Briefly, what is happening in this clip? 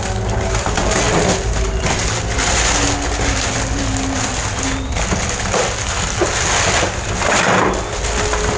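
Black plastic packaging wrap crinkling and rustling as it is cut and pulled off a cardboard box, with the cardboard sliding and knocking.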